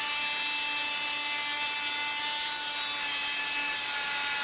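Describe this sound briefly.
Makita TM3010C oscillating multi-tool running, its blade cutting into the wooden subfloor along the wall: a steady high buzzing whine that wavers slightly as the blade works.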